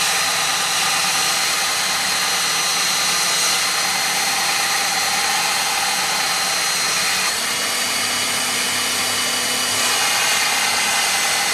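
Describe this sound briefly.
Einhell TC-BS 8038 800 W belt sander running steadily while a 3 mm steel blade is ground against its moving belt to form an edge. A high whine in the noise steps up and down in pitch several times.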